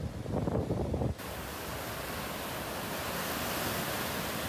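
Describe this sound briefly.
Gulf surf breaking offshore and washing up the sand in a steady hiss. Wind gusts buffet the microphone in three spells of low rumble.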